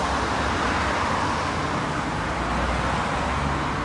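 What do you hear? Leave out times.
Road traffic: cars and double-decker buses passing, a steady mix of engine hum and tyre noise.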